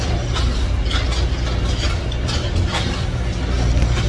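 Steady low hum of a ship's machinery and ventilation in a below-deck corridor, with faint, irregular soft taps of footsteps as someone walks.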